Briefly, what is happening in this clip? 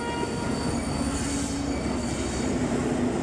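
Class 70 diesel locomotive with a V16 engine, running with a steady low engine note.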